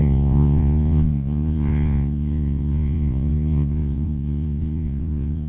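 Dirt bike engine revving up and down as the bike climbs a steep dirt hill, its pitch rising and falling with the throttle. It grows fainter after about a second and a half as the bike moves away up the slope.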